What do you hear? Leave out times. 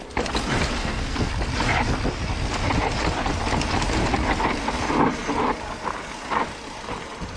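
Mountain bike descending a dirt singletrack: wind rushing over the microphone, tyre rumble on the dirt and the rattle and clatter of the bike over bumps.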